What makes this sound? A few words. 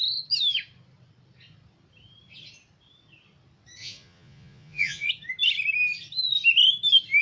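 magpie-robin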